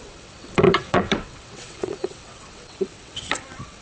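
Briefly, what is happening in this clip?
Cleaver cutting cucumbers on a wooden cutting board: a string of sharp taps and knocks of the blade on the board, broken by a few longer rasping slicing strokes.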